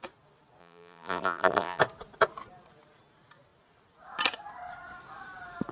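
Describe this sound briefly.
A few sharp metal clinks as engine parts and tools are handled.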